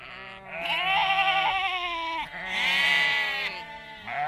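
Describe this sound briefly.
A flock of sheep bleating, several animals calling over one another with wavering, quavering bleats.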